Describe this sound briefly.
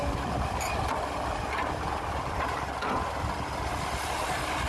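Heavy construction-machinery diesel engine running steadily.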